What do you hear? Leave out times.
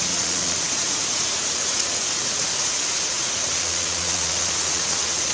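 Steady hiss of heavy rain over a waterlogged street, with the low drone of passing scooter and motorcycle engines.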